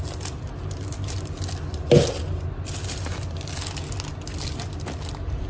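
Thin plastic packaging bag crinkling as it is handled and pulled back from a Magic Bullet blender cup, with one sharp knock about one and a half seconds in.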